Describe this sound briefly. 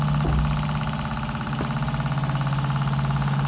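Two small hot-air Stirling engines running, a homemade walking-beam engine and a small brass one: a fast, even mechanical chatter over a steady hum, with a couple of light clicks.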